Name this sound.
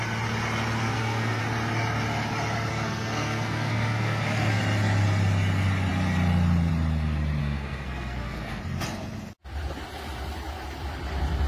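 truck engine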